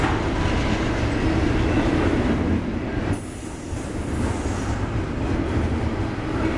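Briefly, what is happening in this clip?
Double-stack intermodal freight train's container well cars rolling past close by: a steady rumble of steel wheels on the rails, with some wheel squeal.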